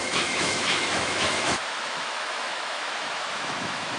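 Motorised treadmill running, a steady rumble and whine, with a Rottweiler's paws striking the belt about twice a second. It cuts off abruptly about two seconds in, leaving a quieter outdoor hiss.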